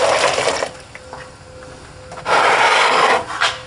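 Just-boiled water being poured out of a metal camp-stove cup, in two spells: the first trails off about a second in, the second, shorter pour comes near the three-second mark.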